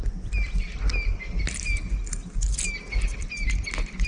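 A bird calling with short, falling chirps, about two a second, over a few sharp light clicks.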